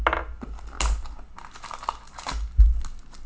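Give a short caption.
Clear plastic wrapper of a 2019-20 Upper Deck Engrained hockey card pack crinkling and tearing as it is opened by hand.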